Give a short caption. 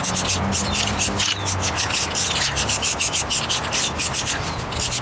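Aerosol spray-paint can hissing in quick, rapidly repeated bursts as black paint is sprayed onto an airsoft rifle's outer barrel, with a few longer sprays among them.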